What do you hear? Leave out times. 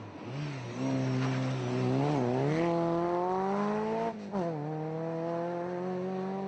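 Rally cars passing one after another at racing speed on a tarmac stage, the first a first-generation Renault Clio, each engine revving hard, its note climbing through the gears and dropping on lift-off and downshifts.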